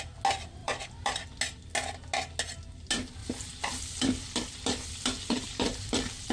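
Spatula scraping and knocking against a metal wok while chopped garlic and onions are stirred in hot oil, about three strokes a second. From about three seconds in, the oil sizzles steadily under the strokes as the garlic and onions begin to sauté.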